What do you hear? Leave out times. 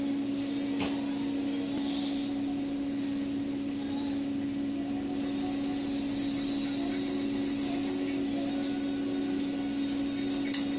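Steady low machine hum, with faint scraping and a few light clicks as a utility-knife blade strips the sheath from a thin 1 mm wire.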